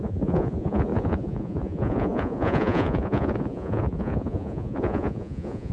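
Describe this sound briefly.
Wind buffeting an iPhone's microphone in gusts.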